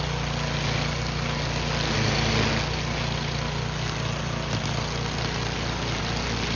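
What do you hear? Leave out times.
Toro walk-behind string trimmer mower with a Briggs & Stratton engine running steadily while its spinning line cuts tall grass.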